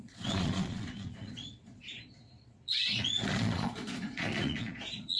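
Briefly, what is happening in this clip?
Canaries in a breeding cage giving short, irregular chirps, mixed with brief rustling noises.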